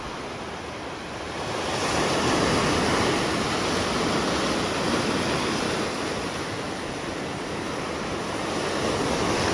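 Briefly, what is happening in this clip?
Sea waves washing.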